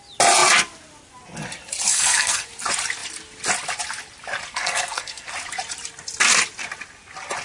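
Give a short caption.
Water splashing and rattling as a plastic bucket and steel plate are rinsed, with two sharp knocks.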